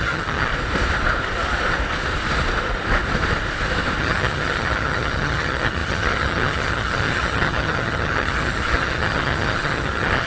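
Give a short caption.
Motorboat under way at sea: a steady rush of water along the hull and wind on the microphone, over the hum of the boat's motor.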